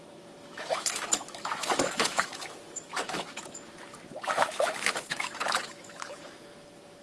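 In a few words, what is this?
water splashing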